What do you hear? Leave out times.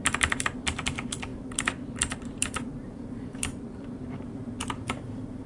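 Computer keyboard keys tapped in short irregular clusters of quick clicks, with pauses between.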